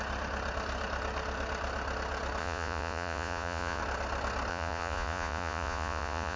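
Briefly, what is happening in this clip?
Ursus C-360 tractor's four-cylinder diesel engine running steadily under load as it tows a potato harvester down the loading ramps, with an even low rumble.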